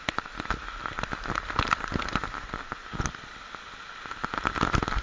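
River water splashing right against the camera, a dense patter of drops striking close to the microphone over a low rushing rumble.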